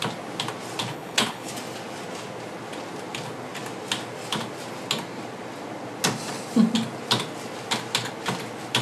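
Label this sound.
computer keyboard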